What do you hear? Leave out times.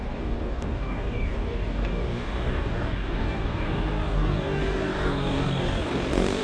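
Street traffic: a motor vehicle passes close by.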